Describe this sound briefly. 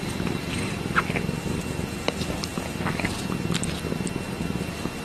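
Cat purring faintly under a blanket as it is stroked, with soft rustles and small clicks from the blanket's fabric.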